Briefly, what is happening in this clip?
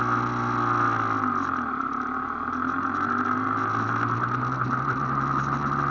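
Aprilia AF1 two-stroke motorcycle engine running as the bike is ridden slowly, its pitch rising and falling with the throttle.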